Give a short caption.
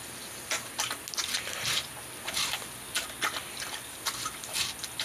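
A Jindo dog eating watermelon slices: irregular wet crunches and clicks as it bites and chews the fruit.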